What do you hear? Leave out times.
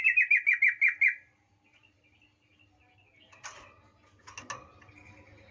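Yellow-vented bulbul calling: four loud bursts, each a quick run of about eight notes stepping slightly down in pitch, with a few short single chirps between the third and fourth.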